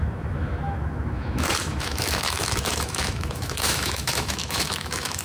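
Small clear plastic packet crinkling and crackling as it is handled and opened, starting about one and a half seconds in, with the loudest crackle about three and a half seconds in.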